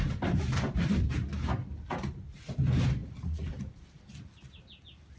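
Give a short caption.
Birds chirping, over scattered light taps and knocks of young goats' hooves on plastic steps and a bag of bedding.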